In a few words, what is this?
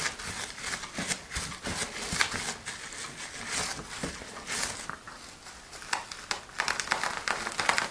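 bubble wrap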